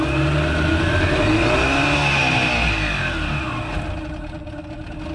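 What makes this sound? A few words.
outboard motor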